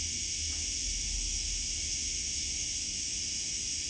Soundscapes > Nature
quick phone recording at the courtyard of a house in main town Rabat/Victoria, Gozo, Malta (2025-07-02_09-45-09)